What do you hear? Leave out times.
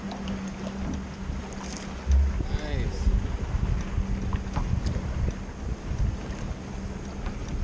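A small boat's motor humming steadily, its pitch shifting a few times, with gusts of wind buffeting the microphone.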